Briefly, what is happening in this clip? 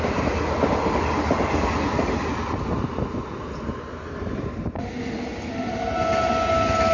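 Express passenger coaches rushing past at speed, with a continuous rumble and wheels clattering over rail joints.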